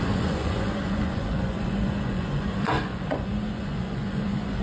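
A plate set down on a hard tabletop: one sharp clack with a brief ring about three seconds in, then a smaller knock, over a steady low hum.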